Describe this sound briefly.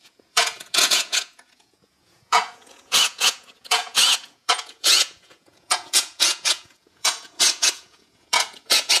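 DeWalt cordless impact driver hammering loose the differential cover bolts on a 10-bolt rear axle.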